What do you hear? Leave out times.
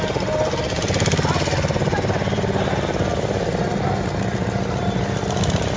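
A small engine running steadily with a fast, even pulsing.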